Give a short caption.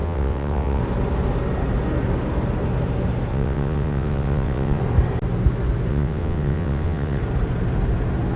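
Moored offshore vessel's engines running at the berth: a steady low machinery hum with a few faint knocks.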